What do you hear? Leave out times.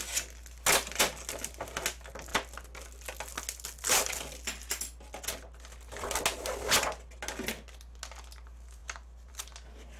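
Plastic wrapping and the clear plastic lid of a packaged lunch box being pulled off and crumpled by hand, crinkling in irregular rustles, loudest in a few bursts.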